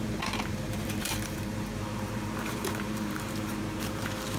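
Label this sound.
cling wrap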